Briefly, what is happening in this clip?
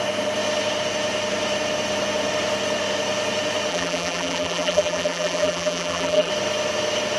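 Metal lathe boring the inside of a bearing housing.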